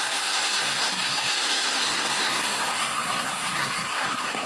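Power ice auger boring a hole through lake ice: a steady grinding hiss of the blades shaving ice, with a faint motor whine.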